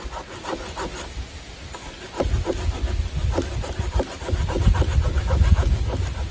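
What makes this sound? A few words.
hand saw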